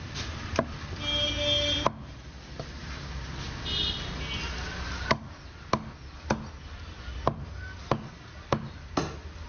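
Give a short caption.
Heavy butcher's cleaver chopping through goat meat and bone on a wooden chopping block.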